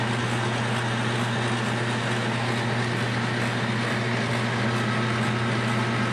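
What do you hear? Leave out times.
Metal lathe running under power while turning down a steel bar, a steady hum from its motor and gearbox with a faint whine of gears above it.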